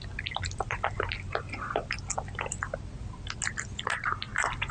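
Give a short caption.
Orange tabby cat eating soft wet food close to the microphone.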